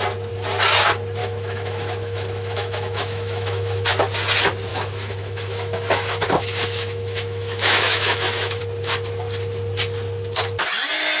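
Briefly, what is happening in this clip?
Wooden saw-guide boards being shifted and slid into place on a worktable, with a few knocks and rubs of wood.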